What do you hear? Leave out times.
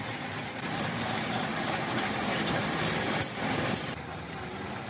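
Metalwork on a steel frame.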